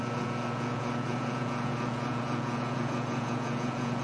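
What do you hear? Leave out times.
Steady, unchanging hum of a small electric motor, with a low drone under it.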